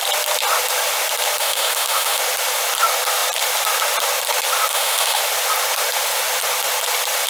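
Computer mouse clicking repeatedly at an irregular pace, several clicks half a second in places, as points are set one by one. Faint steady hiss underneath.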